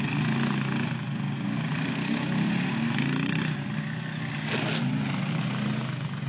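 Single-cylinder Honda Foreman ATV engines running under load, their pitch wavering up and down as the quads dig their wheels into deep sand.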